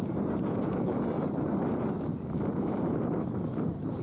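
Wind buffeting the camera microphone: a loud, uneven rush that fills the low end.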